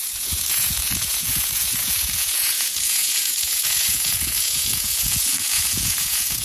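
Sliced onions and steaks frying on a butane twin camp stove, sizzling steadily with a crackle about half a second in and another near the end. Low, gusty buffeting runs underneath.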